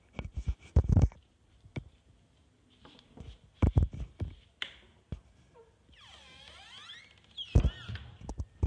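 Knocks and taps of footsteps and of the phone being handled as it swings about, with a short squeak that slides down in pitch and back up about two-thirds of the way through.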